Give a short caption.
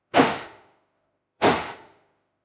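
Pistol shots in an indoor shooting range.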